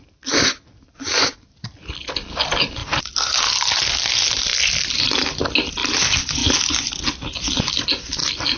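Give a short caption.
Close-miked eating of Korean convenience-store food.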